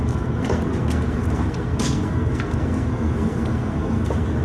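Steady low hum and rumble of a running appliance, with a few light clicks about a second and two seconds in.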